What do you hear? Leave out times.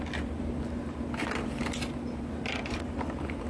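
Clear plastic toy package crackling and clicking as it is pried open and a die-cast monster truck is taken out.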